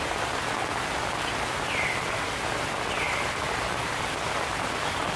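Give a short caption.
Steady rain falling.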